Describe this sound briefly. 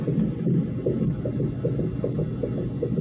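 A fetal heart monitor's Doppler ultrasound transducer on a pregnant belly playing the baby's heartbeat as a quick, regular pulse, low in pitch.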